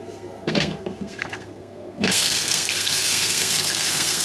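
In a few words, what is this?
faucet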